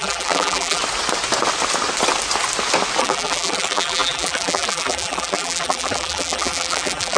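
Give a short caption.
Steady rain falling on woodland leaves and the ground.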